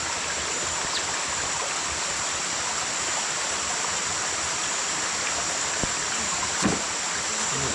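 Steady rush of a rainforest stream's flowing water, with a sharp knock about six and a half seconds in.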